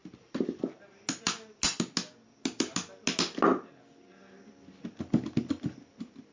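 Quick run of sharp clicks and metallic taps as a small single-phase induction motor's housing and shaft are handled and worked with hand tools, followed by a few softer knocks a couple of seconds later.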